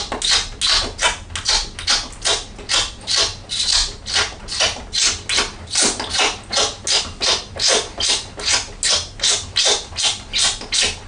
Sound effects > Human sounds and actions
Alien - Cheer 12 (Mouth sounds)
Rode, FR-AV2, individual, applause, Tascam, solo-crowd, weird, XY, experimental, person, indoor, single, alternate, NT5, Alien, original